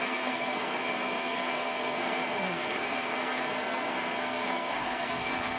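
Motor-generator set, an electric motor driving a generator, running steadily with an even hum and whine.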